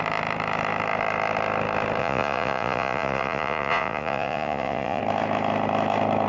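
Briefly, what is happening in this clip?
Homemade pulse-motor-driven generator rig running, its spinning rotors and pulsed coils making a steady hum with a fast buzzing pulse.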